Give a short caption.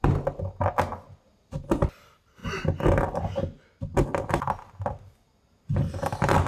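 Mortar and pestle crushing whole coffee beans.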